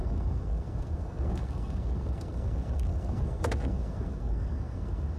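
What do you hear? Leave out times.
Steady low rumble of vehicles driving along a dirt road, with wind buffeting the microphone.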